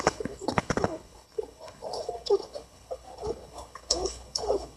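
Newborn Irish setter puppies squeaking and whimpering as they nurse, a run of short high squeals that bend in pitch, with a cluster of small clicks in the first second.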